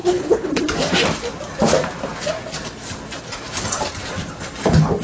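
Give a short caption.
Dog whining in short, wavering, high-pitched cries of excitement while it jumps and licks at a person, with scuffling and clicking in between.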